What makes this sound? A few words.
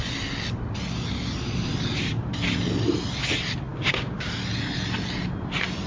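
spray can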